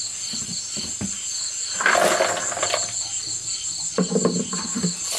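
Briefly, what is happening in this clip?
Insects trilling steadily in high pulsing tones, broken by a few knocks.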